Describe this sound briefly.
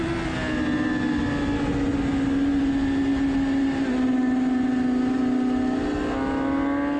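2022 BMW S1000RR's inline-four engine at high revs, heard from a camera mounted on the bike, its pitch rising and falling as the bike accelerates and slows through corners.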